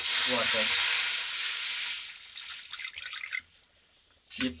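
A cup of water poured into a hot, empty kadhai (wok), hissing and sizzling as it flashes to steam. The hiss is loudest at first and dies away over about three seconds.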